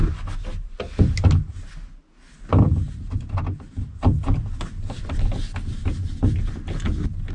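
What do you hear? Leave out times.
Screwdriver backing screws out of the bottom of a 1973 GMC truck's door panel: irregular clicks, scrapes and knocks of metal on screws and panel.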